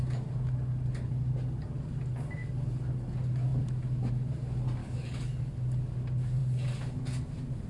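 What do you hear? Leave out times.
Steady low hum of an aerial tram cabin riding up its ropes, heard inside the cabin, with a few faint clicks and knocks.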